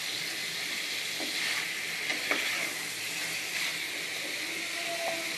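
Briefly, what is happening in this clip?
Fried chicken pieces and potatoes sizzling in a thick spice gravy in a non-stick frying pan, stirred and turned with a spatula. The sizzle is a steady hiss.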